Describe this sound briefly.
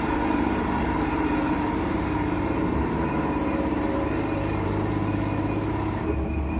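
CK6432 CNC lathe's live-tool spindle running an end mill against a threaded steel tube: a steady machine whine with constant tones over a low, slowly pulsing hum.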